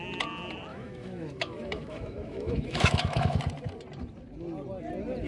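The small engine of a motor water pump being pull-started: about two and a half seconds in it turns over in a quick run of pulses for about a second, then does not keep running.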